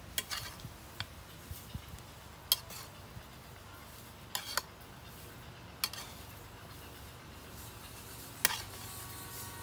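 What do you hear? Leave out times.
Slotted metal spatula clinking and scraping against a metal karahi while stirring and fluffing cooked rice.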